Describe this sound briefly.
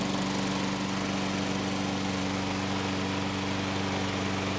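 Toro Recycler Personal Pace mower's Tecumseh 6.5 HP single-cylinder engine running steadily at constant speed, with no revving or stalling.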